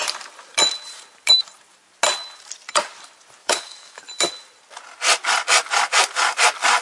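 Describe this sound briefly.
Hand bow saw with a 60 cm blade cutting a log, in runs of quick, even rasping strokes.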